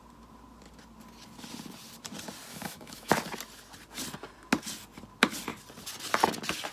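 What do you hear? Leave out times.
A sheet of paper being folded by hand and its creases pressed flat: crisp rustling and scraping.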